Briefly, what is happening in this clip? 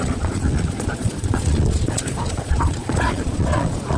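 Footsteps and dogs' paw steps on a walk, with a dog panting.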